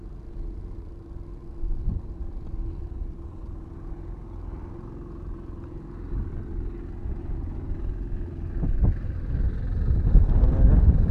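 Wind rumbling on the microphone under a steady low hum, with a couple of short knocks; it grows louder and busier near the end.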